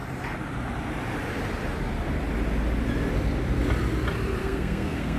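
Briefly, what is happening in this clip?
Low rumble of an approaching Taroko Express TEMU1000 tilting electric train sounding from inside the tunnel, mixed with road traffic.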